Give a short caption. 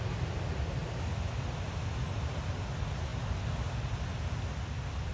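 Heavy surf breaking and washing up onto a boulder beach: a steady rush of noise with a strong low rumble, no single wave crash standing out.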